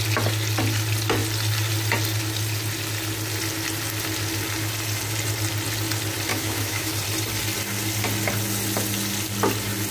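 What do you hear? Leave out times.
Whole shrimp sizzling in oil with garlic and onion in a nonstick frying pan, stirred with a wooden spatula that knocks and scrapes against the pan at irregular moments. A steady low hum runs underneath.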